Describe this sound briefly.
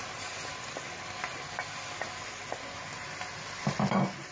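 Cream sauce sizzling in a frying pan while boiled penne is pushed off a plate into it with a wooden spatula and stirred, with light clicks of the pasta and spatula.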